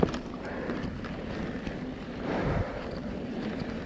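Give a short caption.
Specialized Stumpjumper Evo mountain bike riding down a dirt singletrack.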